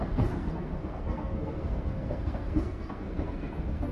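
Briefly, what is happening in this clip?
Electric passenger train running on the rails: a steady rumble with many small clicks of wheels over rail joints.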